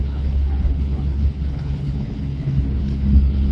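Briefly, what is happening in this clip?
Gondola lift running.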